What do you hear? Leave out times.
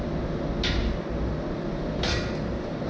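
Scattered sharp metallic knocks and clanks from work on a steel frame, six in all.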